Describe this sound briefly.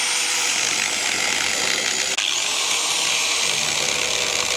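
Angle grinder cutting at the steel base and bolts of a yacht's davit, with a loud, steady grinding noise.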